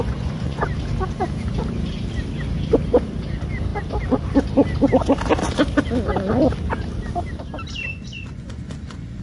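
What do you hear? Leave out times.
Chickens clucking, young roosters among them.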